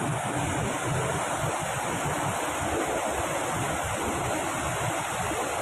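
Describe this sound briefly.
Man-made waterfall pouring over artificial rockwork into a pond: a steady, even rush of falling water.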